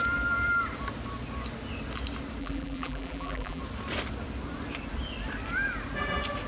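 Birds calling outdoors: a held whistled note about a second long at the start, and a short bending call followed by a harsher call near the end. In between come a few sharp crunching clicks from chewing crispy fried frog.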